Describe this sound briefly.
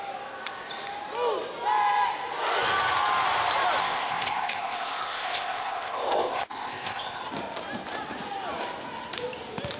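Live basketball game sound in a gym: a basketball bouncing on the hardwood floor again and again, with crowd voices and shouting filling the hall.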